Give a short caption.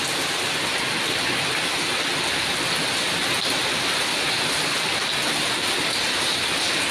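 Heavy rain falling steadily, with scattered sharper taps of drops hitting nearby surfaces.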